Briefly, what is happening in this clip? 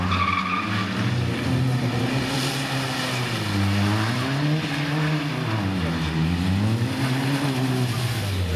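Small hatchback's engine revving up and down over and over as it is driven hard in tight circles, with its tyres sliding and hissing on wet tarmac.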